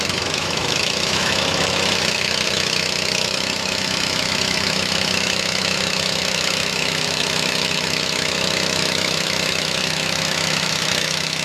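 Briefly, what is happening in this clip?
International Harvester Cub Cadet 104 garden tractor's engine running steadily while hooked to the pulling sled.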